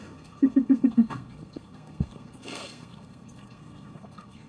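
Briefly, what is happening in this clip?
Sipping and slurping a drink through a straw.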